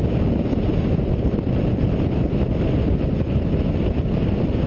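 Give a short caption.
Steady wind rumble on the microphone of a BMW motorcycle riding at road speed, with the bike's engine and tyres running under it.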